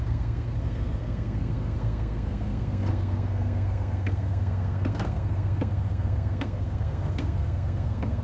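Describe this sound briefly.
Diesel engine of a Doosan 55V mini excavator running steadily while the boom and bucket are worked.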